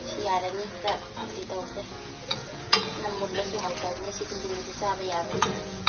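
Julienned carrots sizzling as they are stir-fried in oil in a cast-iron pan. A metal spoon scrapes and clicks against the pan a few times as they are turned.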